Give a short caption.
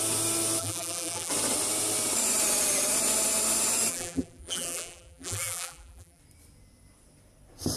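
Cordless drill boring a wide hole into a block of wood, its motor whining as it cuts.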